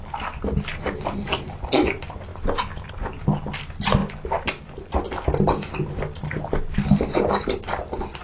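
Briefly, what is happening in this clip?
Close-miked wet slurping and chewing of a sauce-coated boiled seafood tentacle, a dense run of squelches and sharp mouth smacks.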